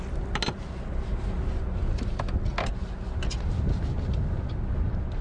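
Steady low rumble of a fishing boat's engine with wind, broken by a few short, sharp clicks and knocks as a halibut is handled on a steel cleaning table.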